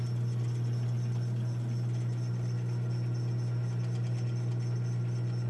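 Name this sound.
drill press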